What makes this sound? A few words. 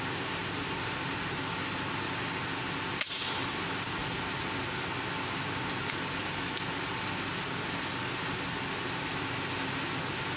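air rifle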